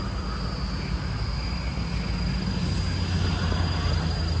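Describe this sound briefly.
Outdoor park ambience: a steady high-pitched insect drone over a constant low rumble.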